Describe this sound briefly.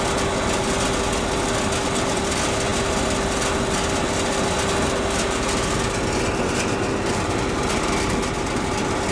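Electric soybean and pea peeling machine running steadily.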